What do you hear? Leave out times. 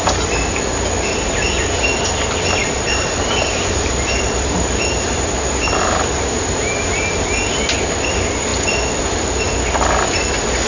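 Backyard ambience: a steady high-pitched insect drone, with strings of short repeated chirps throughout and a few sharp clicks scattered across it.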